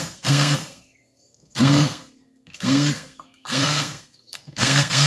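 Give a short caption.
Immersion blender pulsed in about nine short bursts, its motor whirring up and falling back each time as the blade purees chunky squash soup in a plastic container.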